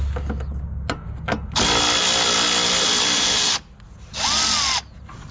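Milwaukee M12 cordless ratchet running, spinning out an 8 mm bolt: a few light clicks as the socket goes on, then a steady whir of about two seconds, and a second shorter burst near the end.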